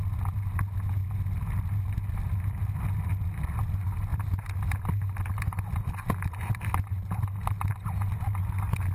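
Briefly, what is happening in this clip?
Steady low rumble of wind buffeting the camera microphone while riding a mountain bike down a rough dirt trail, with frequent clicks and knocks from the bike and tyres jolting over stones and ruts.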